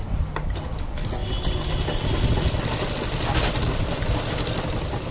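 Sewing machine running steadily, its needle stitching through a gathered elastic waistband on cotton fabric.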